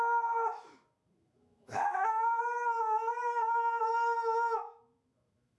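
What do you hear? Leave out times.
A man's high, strained scream, held long at one pitch, as a Super Saiyan power-up yell.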